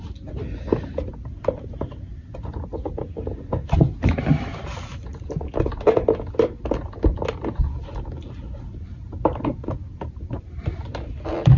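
Scattered light clicks, taps and brief rubbing of hands handling the plastic casing of a GE portable AM/FM radio, with a sharper knock near the end.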